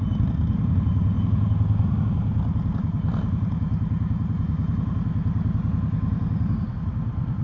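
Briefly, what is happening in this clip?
2020 Indian Scout's V-twin engine running at low speed as the motorcycle rolls.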